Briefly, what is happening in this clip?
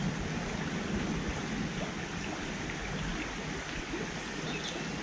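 Steady rush of river water, with breeze on the microphone.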